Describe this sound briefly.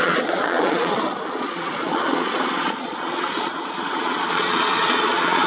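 Kubota M6040 SU tractor's diesel engine working under load as it ploughs through deep, wet paddy mud. It is heard as a steady, rushing noise.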